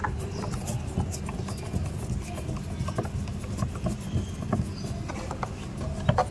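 Phillips screwdriver backing a screw out of a plastic car door trim panel: a run of small, irregular clicks and ticks as the screw turns and the plastic trim is handled, with a few sharper clicks near the end.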